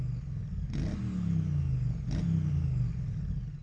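Motorcycle engine revved in sharp blips, each snapping up and then falling away in pitch, two more about a second apart after the first; it fades near the end.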